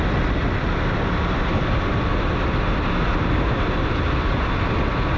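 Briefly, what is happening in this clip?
BMW K1600 GTL's inline-six engine running at a steady cruise, mixed with the rush of wind and road noise, heard from the rider's seat. The sound holds level with no gear changes or revving.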